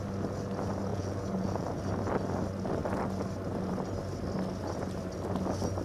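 Fat-bike tires humming steadily on wet pavement, with wind buffeting the microphone and a few brief rattles over bumps in the middle.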